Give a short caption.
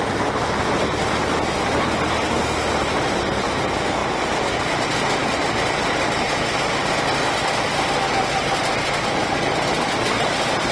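Go-kart engine running continuously as the kart is driven around the track, with a steady whine whose pitch wavers slightly with speed, over a constant rush of road and wind noise.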